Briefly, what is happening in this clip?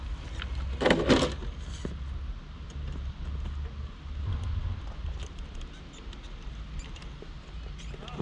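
Sharp knocks and clatters of a Traxxas TRX-4 RC rock crawler on the rocks as it climbs.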